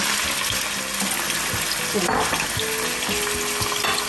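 Freshly sliced onions frying in hot oil in a stainless steel pan: a steady sizzling hiss, with two sharp knocks about a second and a half apart.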